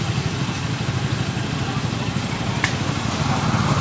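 Steady low rumble of outdoor background noise, with one short faint click about three seconds in.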